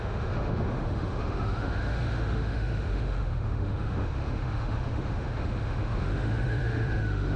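Carbureted Kawasaki ZRX1200R's inline-four engine running steadily under way, buried in heavy wind rush over the microphone.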